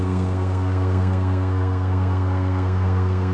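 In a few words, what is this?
lawn mower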